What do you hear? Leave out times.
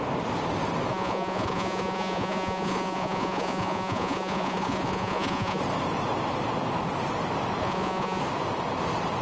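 A JR Freight container train runs through behind an EH500 electric locomotive.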